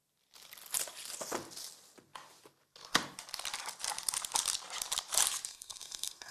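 Crinkling and crackling of card packaging being handled: plastic wrap and a foil trading-card pack rustling as the pack is pulled out of its box. It comes in two spells, with a brief pause and a sharp crackle about two and a half seconds in.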